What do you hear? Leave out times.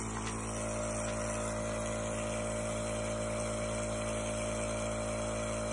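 Boryan Air C+ tabletop nebulizer's compressor running with a steady mechanical hum, delivering a breathing treatment through the mask.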